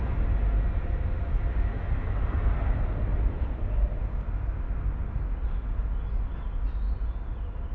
Köln, Deutz, railroad viaduct - train traffic
sounds of trains traffic passing on various layers. entrance to the Deutsche Bahn factory premises.
(tech: Olympus LS5 + Primo EM172 binaural)